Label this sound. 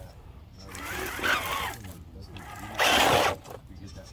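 RC crawler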